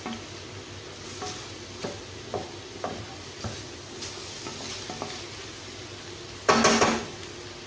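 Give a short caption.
Wooden spatula stirring bitter melon and scrambled egg in a metal pan over a light sizzle, with scattered taps and scrapes against the pan.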